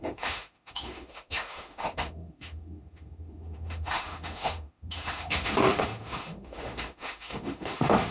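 Irregular crinkling and rustling of a foil snack bag as a hand reaches in for chips, mixed with paper or pages being handled. The loudest crackles come about five and a half seconds in and again near the end.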